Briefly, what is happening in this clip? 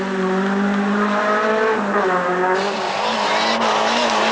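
Rally car engines at full throttle on a gravel stage, the pitch climbing and dropping again and again with gear changes.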